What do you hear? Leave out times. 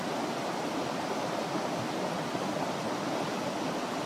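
Rocky jungle stream flowing, a steady rush of water.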